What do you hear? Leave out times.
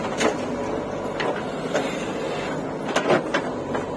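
JCB 3DX backhoe loader's diesel engine running steadily under hydraulic load while the backhoe dumps soil into a tractor trolley and swings back to dig.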